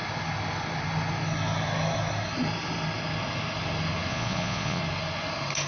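Electric heat gun running steadily, a hiss of blown air over a low motor hum, as it shrinks a black shrink-film cap seal down onto a jar lid.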